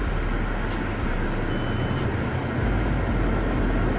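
Steady rumble and rushing noise of a car, heard from inside the cabin.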